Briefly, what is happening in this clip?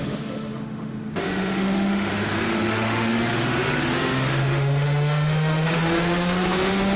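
Turbocharged 3.2 VR6 engine of an Audi A3 quattro on a chassis dyno, making a power run.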